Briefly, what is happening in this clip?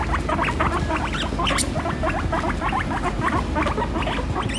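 Guinea pigs calling with a continuous run of short, rapid purring and rumbling sounds as they size each other up during bonding. In guinea pigs, such rumbling goes with dominance challenging.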